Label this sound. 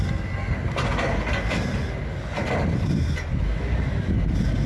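freight train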